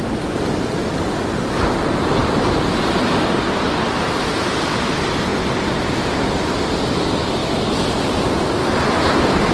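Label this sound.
surf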